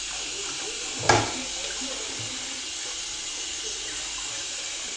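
Kitchen tap running steadily into a sink as dishes are washed by hand, with one short, sharp knock about a second in.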